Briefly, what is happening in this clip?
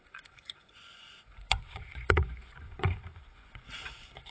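Seacraft diver propulsion vehicle's electric motor heard underwater.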